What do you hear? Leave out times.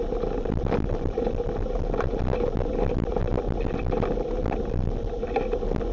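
Bicycle ride over a rough dirt and gravel track heard from a handlebar-mounted camera.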